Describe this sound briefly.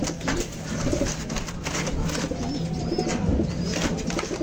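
Domestic racing pigeons cooing in a loft, with scattered clicks and rustling and a few short high chirps.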